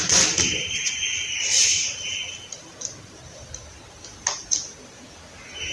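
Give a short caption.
A plastic LCD writing tablet being handled: a scatter of sharp clicks.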